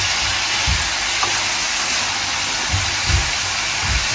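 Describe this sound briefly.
Mutton pieces sizzling steadily in hot oil and ghee in a karahi, being seared until the meat changes colour, with a few short knocks from stirring.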